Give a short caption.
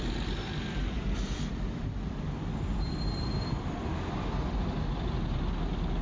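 Single-decker buses passing close by, engines running and tyres rumbling on the road.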